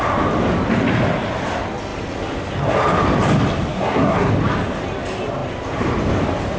At the bowling alley with the recorder on the table behind the lane while playing a full game.
Ohio, United States, 2 February 2022